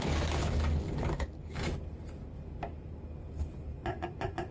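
Light handling clatter of a plastic measuring cup, then a quick run of five or six small sharp taps about three and a half seconds in as a quarter cup of stevia is tipped out and tapped against the rim of a plastic mixing bowl.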